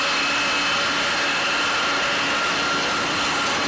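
Jet airliner engines running, a steady rushing noise with a constant high whine.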